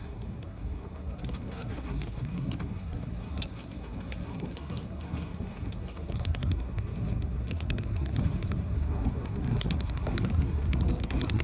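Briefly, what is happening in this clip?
Inside the cabin of a 2001 Hyundai Santa Fe 4x4 driving along a rutted dirt and gravel track.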